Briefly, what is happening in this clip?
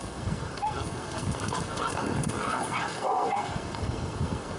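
Dogs at play giving a few short, scattered yips and whimpers.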